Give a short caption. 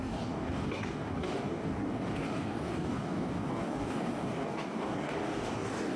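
A TU2 narrow-gauge diesel locomotive and its coaches come on, growing steadily louder. The diesel engine runs and the wheels click over the rail joints.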